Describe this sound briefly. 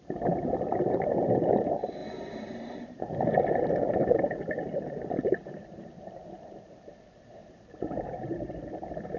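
Scuba diver breathing through a regulator underwater.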